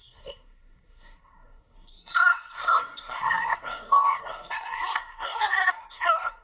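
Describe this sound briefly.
Timid dog screaming and whining in protest as its head and neck are handled near the collar, a sign of its fear of being held there. The high cries waver up and down and come in three main bouts with single cries between.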